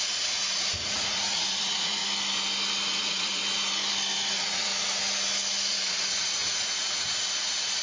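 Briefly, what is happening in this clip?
Cordless drill running steadily at speed, turning a Mannesmann 446 drill-driven water pump as it pumps water through its hoses.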